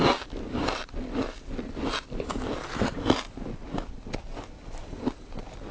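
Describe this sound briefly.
Crushed ice being bitten and chewed: a dense run of crisp crunches and crackles.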